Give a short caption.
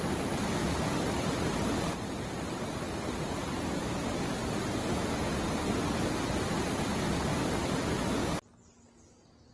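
A steady, even rushing noise that grows slowly louder.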